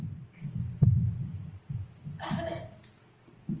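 Handheld microphone being handled: a run of irregular low thumps and bumps, with a sharp knock about a second in and a short hiss midway.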